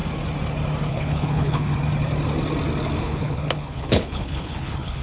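Ford F-350 plow truck's engine idling with a steady low hum, and one sharp click about four seconds in.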